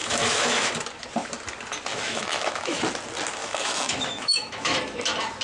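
Birdseed poured from a crinkling plastic bag into a small plastic cup, followed by light clicks and rattles of seed and plastic as the cup is handled, with one sharp click about four seconds in.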